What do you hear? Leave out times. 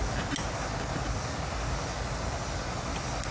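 A few small, sharp plastic clicks and wire handling as a blue tap splice is fitted and snapped shut on a red harness wire.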